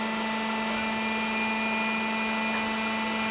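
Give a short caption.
Steel pipe induction heating and straightening line running.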